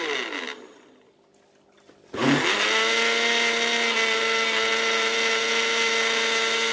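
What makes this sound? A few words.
blender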